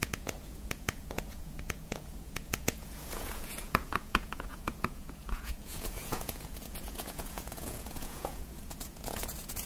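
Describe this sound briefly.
Close-miked ASMR handling sounds: continuous crinkling and scratching, a dense run of small crackles and ticks.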